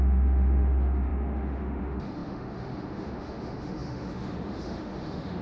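A low steady hum that cuts off suddenly a little over two seconds in. After it, faint bird chirps over quiet background noise.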